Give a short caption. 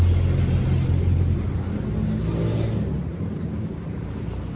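CNC sheet-metal cutting machine at work cutting steel plate: a steady low hum with motor tones that rise and fall now and then as the cutting head moves.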